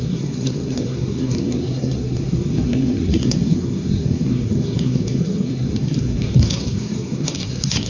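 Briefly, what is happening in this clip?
Footsteps crunching over rough, dry coral rock.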